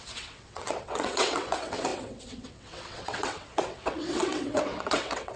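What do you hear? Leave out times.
Plastic Nerf foam-dart blaster being handled: scattered light plastic clicks and soft rustling as it is turned over in the hands.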